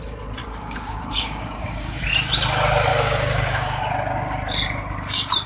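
Soft rushing and squelching of hands scooping wet mud and muddy water, loudest from about two and a half to four and a half seconds in, with scattered small clicks. A few short, falling bird chirps come around two and a half seconds in and again near the end.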